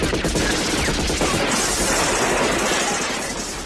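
Automatic rifle fire: a long stream of rapid shots with no break, with glass shattering through the second half, then fading near the end.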